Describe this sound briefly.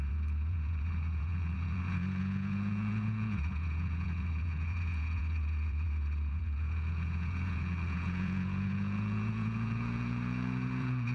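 A 190cc pit bike's single-cylinder four-stroke engine, heard up close from a camera mounted on the bike, running under way. Its pitch climbs and drops a few times as the rider accelerates and eases off.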